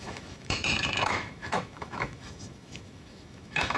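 USB flash drives being pushed into the USB-A ports of an aluminium docking station: a cluster of small clicks and light metallic rattles about a second in, then a few more single clicks near the end.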